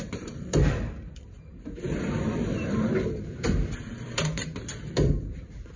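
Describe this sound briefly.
Automated scrubs dispensing machine at work: a low motor hum and its glass hatch sliding, with several sharp knocks and clicks as folded scrubs are pulled out by hand.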